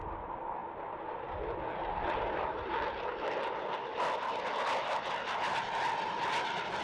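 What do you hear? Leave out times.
F-16 fighter's jet engine on a low pass.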